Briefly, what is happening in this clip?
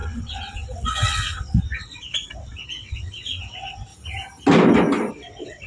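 Small birds chirping in the background, short scattered calls throughout.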